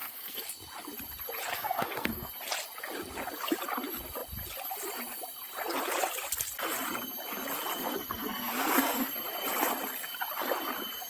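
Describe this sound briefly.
Feet wading through a shallow river, splashing with each stride in an uneven rhythm over the running water.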